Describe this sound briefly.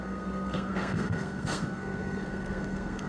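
Indoor room tone with a steady faint hum, broken by a handful of scattered light knocks and clicks.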